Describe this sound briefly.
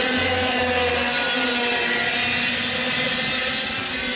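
A pack of 100cc two-stroke racing kart engines lapping the circuit, several engine notes revving up and down over one another as the karts brake and accelerate through the corners.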